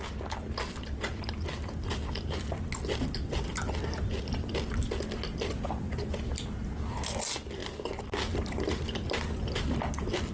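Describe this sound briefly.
Close-miked crunching and chewing of pani puri: crisp, hollow, water-filled puri shells cracking in the mouth and being chewed.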